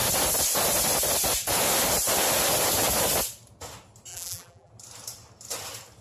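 A compressed-air blast of about three and a half seconds with a fast rattling flutter, followed by several short hissing puffs and light knocks.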